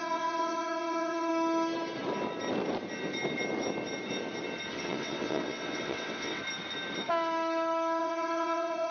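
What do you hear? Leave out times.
Horn of a 1942 General Electric 65-ton center-cab diesel switcher sounding the grade-crossing signal: two long blasts, one short, one long, on a single steady note. Between blasts the locomotive and its freight cars roll across the crossing with wheel clatter.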